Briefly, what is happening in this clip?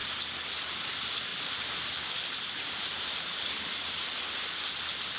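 Steady heavy rain pouring down onto a leafy tree, garden plants and lawn: an even, unbroken hiss.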